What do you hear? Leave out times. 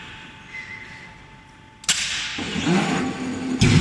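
Electric screw forging press striking a hot workpiece in its dies.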